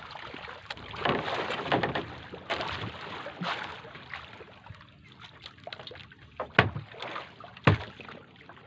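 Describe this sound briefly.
Sea water sloshing against a small wooden outrigger boat with wind buffeting the microphone, in uneven surges.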